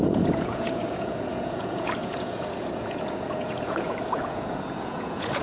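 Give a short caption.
Kayak paddle strokes dipping into calm lake water.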